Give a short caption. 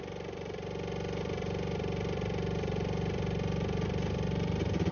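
Low, buzzing electroacoustic feedback drone from a saxophone feedbacker rig. It sets in suddenly, holds steady in pitch and slowly grows louder.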